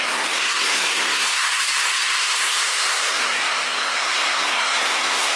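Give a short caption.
Small lake waves breaking and washing up a sandy beach.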